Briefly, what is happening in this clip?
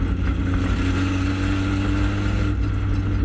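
Four-cylinder ministock dirt-track race car engine heard from inside the cockpit, running hard at racing speed. It rises in pitch as the car accelerates and drops back as the driver lifts, over and over.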